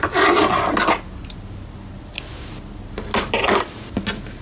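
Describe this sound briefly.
Small metal embroidery scissors cutting the crochet yarn: a rustle of yarn being handled.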